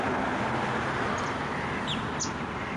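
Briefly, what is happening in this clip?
Outdoor ambience.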